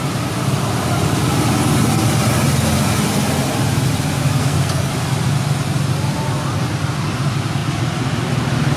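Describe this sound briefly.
Steady outdoor background rumble and hiss, strongest low down.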